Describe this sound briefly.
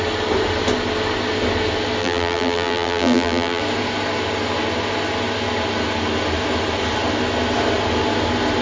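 2011–2012 SMW traction elevator running, heard from inside the moving car.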